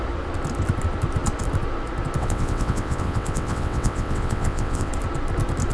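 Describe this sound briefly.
Typing on a computer keyboard.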